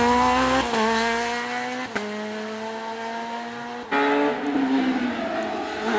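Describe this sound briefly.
Rally car engines at full throttle, revving up and dropping back again and again through gear changes and lifts as several cars pass one after another on a tarmac stage.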